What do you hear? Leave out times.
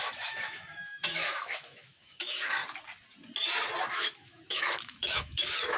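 A little water poured into a hot metal wok of frying pumpkin hisses loudly.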